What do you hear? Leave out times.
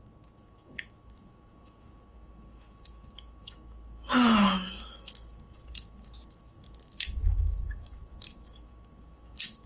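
Close-miked eating of snow crab: chewing and mouth sounds, with scattered sharp clicks and crackles as crab shell is cracked and the meat pulled out by hand.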